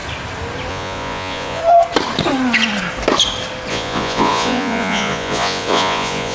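Tennis rally: the ball is struck back and forth, sharp pops off the racket strings with ball bounces between them, starting about one and a half seconds in and coming roughly every second or so.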